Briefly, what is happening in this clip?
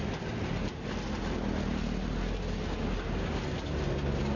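Diesel engine of a light dump truck running as its hydraulic hoist raises the bed to tip out a load of stone, over a steady, dense rushing noise.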